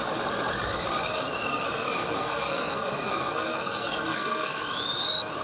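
Electric motor and gear whine of an RC model tractor, wavering in pitch, then rising steeply about four and a half seconds in as the model speeds up, over the steady noise of the hall.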